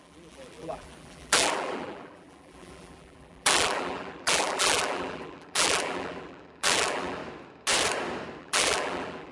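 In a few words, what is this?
pistol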